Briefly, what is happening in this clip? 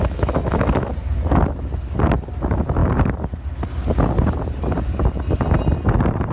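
Wind buffeting the microphone in gusts through the open window of a moving vehicle, over a steady low road and engine rumble.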